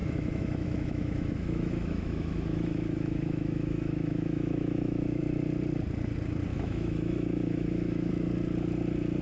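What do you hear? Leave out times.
Dirt bike engine running while riding.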